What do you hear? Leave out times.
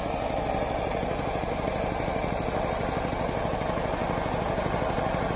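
Homemade tin-can hot air engine running fast, a rapid even rattling buzz that grows louder as it goes.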